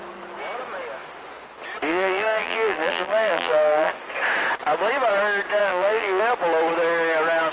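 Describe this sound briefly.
AM CB radio receiver.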